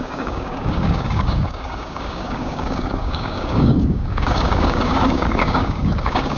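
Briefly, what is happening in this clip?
Wind buffeting the microphone over the steady rumble of a mountain bike's tyres on a dirt downhill trail, ridden at speed.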